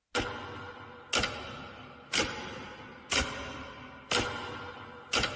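Six sharp ticks, one each second, each fading out over about half a second, like a clock ticking.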